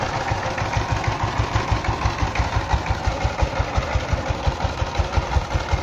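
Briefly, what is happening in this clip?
Sifang two-wheel power tiller's single-cylinder diesel engine running steadily under load as it pulls a trolley, with a fast, even chug.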